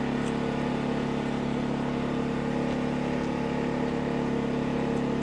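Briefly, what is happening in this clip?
A vehicle engine idling with a steady, level hum.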